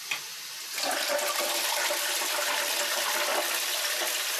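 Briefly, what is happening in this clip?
A toilet with a wall-mounted plastic cistern flushing.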